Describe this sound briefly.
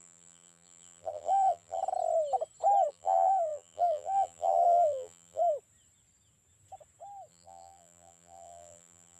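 Spotted dove cooing.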